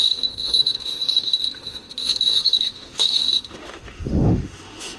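Fishing reel drag buzzing in long, high-pitched runs as a hooked fish pulls line off, broken briefly twice and stopping a little over halfway through. A short, dull low rumble follows near the end.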